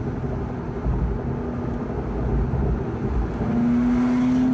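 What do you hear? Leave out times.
Car engine and road noise heard from inside the cabin at motorway speed.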